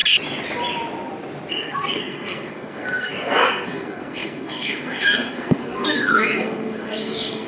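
Pet parrots in an aviary making scattered short squawks and whistled calls, including a couple of falling whistles near the end, with a sharp knock just after the start.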